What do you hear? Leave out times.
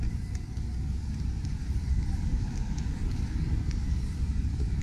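Street ambience: a steady, uneven low rumble from car traffic and wind buffeting the microphone.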